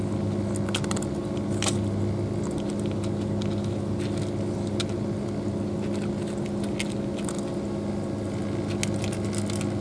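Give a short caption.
Cats crunching dry kibble and eating wet food from plastic trays, a run of irregular short crunches and clicks. A steady low mechanical hum runs underneath.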